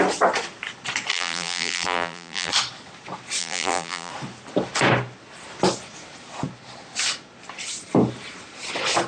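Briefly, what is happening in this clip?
Irregular rustling and handling noises of a large book being picked up and its pages turned, with a few dull knocks.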